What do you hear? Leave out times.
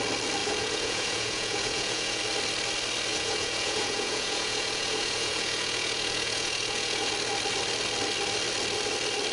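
Reciprocating saw running steadily as it cuts through a tightly rolled coil of galvanized steel hardware cloth.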